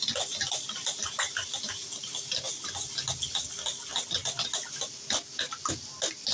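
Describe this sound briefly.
Small wire whisk stirring a yogurt-and-cream mixture in a stainless steel bowl: faint, irregular clicks and taps of the wires against the metal, with a few louder taps.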